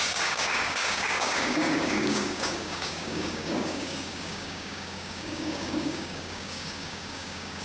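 A small group clapping their hands: a quick run of irregular claps that thins out and stops about three seconds in.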